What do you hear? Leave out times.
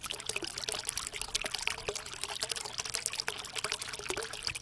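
Steady trickling, flowing water, like a small stream, with a faint wavering tone underneath.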